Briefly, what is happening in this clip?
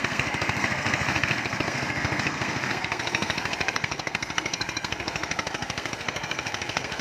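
Vehicle-mounted mobile corn sheller (corn mill) running under load as corn is fed in: a loud, steady, dense mechanical rattle and clatter over the running engine.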